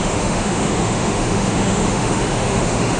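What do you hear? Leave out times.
Steady running noise of a KMB double-decker bus standing with its engine running beside the stop, a low engine hum under a constant wash of noise that holds the same level throughout.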